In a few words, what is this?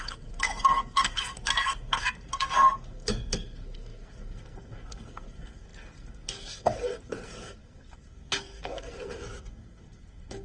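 spoon and pot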